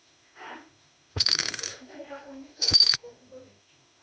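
Two sharp clinks of a coin against a clear drinking glass, each with a brief high ring, about a second and a half apart, the second louder.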